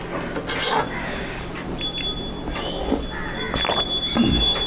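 Close-up eating sounds: chewing and lip smacking with small wet clicks from mouthfuls of rice and fish curry. A thin, steady high whine comes in about two seconds in.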